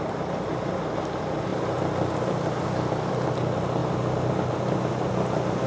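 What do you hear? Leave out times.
Rotary snow blower at work.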